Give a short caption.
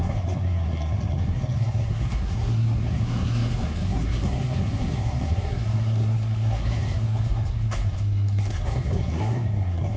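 Chevy 389 cubic-inch small-block stroker V8 running steadily at a raised idle just after a cold start, with no choke and a big cam. It fires and keeps running now that the Davis Unified Ignition distributor's internal ground fault is fixed.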